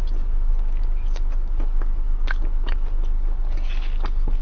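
Close-up chewing and biting of chili cheese fries through a clip-on lapel microphone: scattered wet mouth clicks and smacks. A plastic fork scrapes the paper plate near the end. A steady low hum runs underneath.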